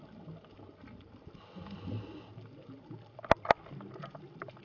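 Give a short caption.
Scuba diver's exhaled bubbles from the regulator, heard through the camera's waterproof housing.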